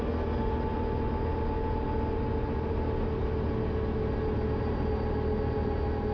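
Quad ATV engine running steadily at cruising speed, about 60 km/h, with a steady whine held over the drone.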